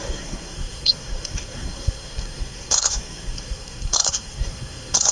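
Camera shutter firing three times, about a second apart, each a quick double click. A short high beep sounds about half a second in, before the first shot.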